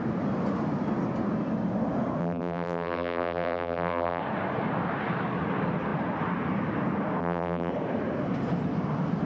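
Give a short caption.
Steady rushing jet noise from a formation of Snowbirds CT-114 Tutor jets, each with a single turbojet engine, flying overhead.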